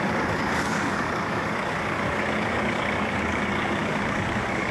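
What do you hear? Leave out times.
Steady heavy road traffic: a constant rush of vehicle noise with the low drone of truck and bus engines running close by.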